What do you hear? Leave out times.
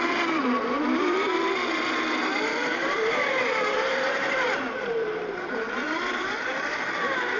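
1/10-scale RC crawler trucks' electric motors and gearboxes whining as they crawl over rock, the pitch rising and falling continuously with the throttle.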